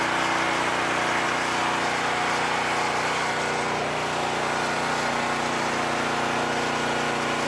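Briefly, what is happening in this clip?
Small single-cylinder petrol engine on a hydraulic log splitter, just pull-started, running steadily with its tone shifting a few times.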